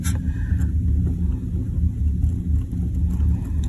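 Pen writing on paper, with a couple of light ticks in the first second, over a low steady hum.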